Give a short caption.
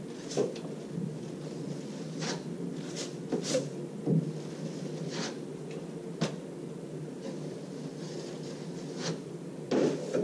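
Scattered clacks and scrapes of a drywall knife loading joint compound from a hawk and spreading it on plasterboard joints for the finish coat: about a dozen sharp taps.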